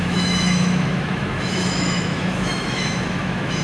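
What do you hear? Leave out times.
EMR Class 222 Meridian diesel multiple unit running slowly past, its underfloor diesel engines giving a steady low drone.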